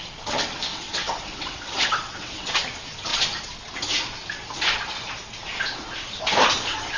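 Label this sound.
dripping water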